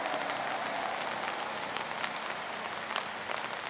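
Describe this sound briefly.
Steady hiss of rain over a flooded creek.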